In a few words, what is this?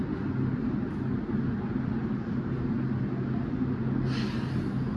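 motor drone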